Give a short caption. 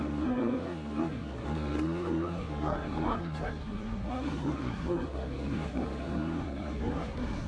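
2019 Honda CRF250RX dirt bike's 250 cc single-cylinder four-stroke engine ridden hard off-road, its revs rising and falling over and over with throttle and gear changes.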